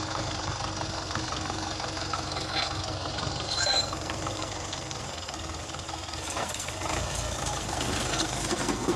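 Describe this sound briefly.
Farm tractor's diesel engine running throughout.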